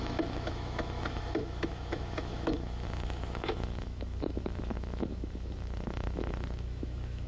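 Scattered, irregular light knocks and taps of people moving about and settling into chairs on a stage, over a steady low electrical hum.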